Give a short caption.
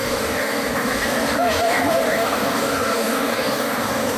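Honeybees buzzing steadily around an open hive as a colony settles onto the frames of a new box.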